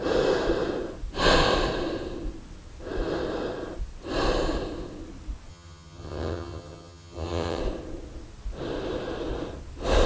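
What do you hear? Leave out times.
A woman breathing deeply and audibly through a held yoga pose.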